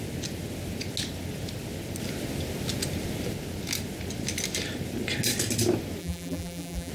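Light, sharp clicks and scrapes of a small metal tool working on the DJI Air Unit's casing as it is pried apart. The clicks are scattered, with the loudest cluster about five and a half seconds in.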